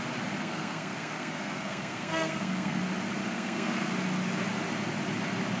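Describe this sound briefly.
Large diesel engines of an O&K RH400 hydraulic mining shovel and a Unit Rig MT6300 haul truck running in a steady, deep drone that swells and eases as the shovel digs and loads.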